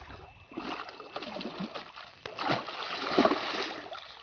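A large hooked tambacu thrashing at the water's surface, splashing hard in irregular bursts that die down near the end as the fish tires.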